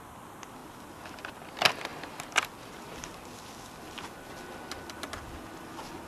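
Action camera being taken off its handlebar mount and handled: two sharp knocks about one and a half seconds in and a moment later, then a few light clicks, over faint steady hiss.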